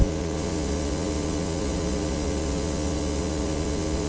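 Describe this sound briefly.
Steady electrical mains hum, with a ladder of overtones, on a blank stretch of videotape.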